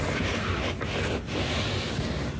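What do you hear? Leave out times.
Rustling and handling noise from a phone held close against bodies and clothing.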